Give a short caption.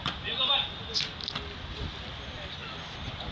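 Footballs being kicked and bouncing on a grass pitch: scattered sharp thuds throughout, with players' and coaches' shouts and calls in the background.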